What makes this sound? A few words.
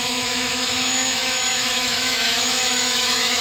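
drone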